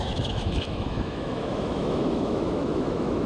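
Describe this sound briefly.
Ocean surf breaking and washing up over the sand, with wind buffeting the microphone.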